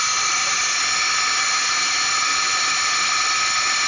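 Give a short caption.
Vertical milling machine's end mill cutting a pocket into a metal plate: a loud, steady high-pitched cutting whine over a hiss.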